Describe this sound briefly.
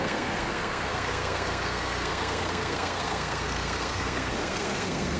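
Farm tractor engine running as the tractor drives over the concrete floor of a silage clamp, working a scraper blade over it, with a steady scraping noise under the engine.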